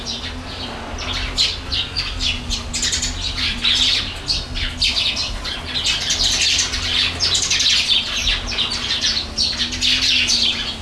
福安宮, Baisha Township - In front of the temple
In front of the temple, Birds singing, Mechanical sound in the distance
Zoom H6 + Rode NT4
Penghu County, Baisha Township